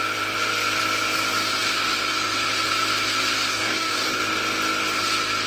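Small boat's outboard motor running steadily at an even speed, with a hiss of rushing air and water over it.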